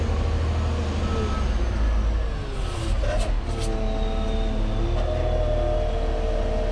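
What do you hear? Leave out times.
LGMG CMT96 dump truck's diesel engine running and revving up and down during a slow reversing manoeuvre.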